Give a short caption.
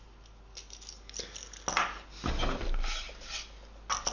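Hand tools scraping and rasping a wooden hatchet handle in repeated strokes.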